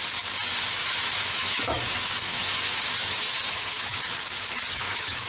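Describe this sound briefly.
Chopped tomatoes, onion and spices sizzling steadily in hot oil in a non-stick wok on high heat, with a silicone spatula stirring and scraping through them. The tomatoes are releasing their water into the oil as the masala fries.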